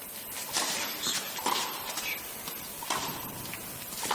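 Tennis rackets striking the ball in a rally, starting with a serve: sharp hits about a second apart, with two close together near the end.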